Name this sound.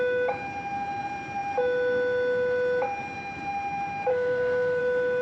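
level crossing alarm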